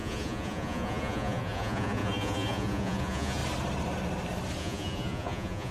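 A motor vehicle's engine running nearby, swelling about two seconds in and slowly fading as it passes.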